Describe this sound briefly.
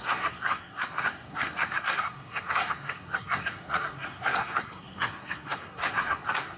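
A group of dusky-legged guans calling.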